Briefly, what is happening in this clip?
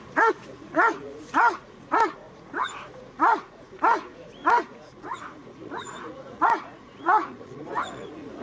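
A German Shepherd barking over and over.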